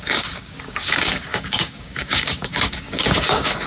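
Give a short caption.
Light, irregular clicks and rattles of small resin diamond-painting drills and their plastic storage bottles being handled while the drills are sorted by colour.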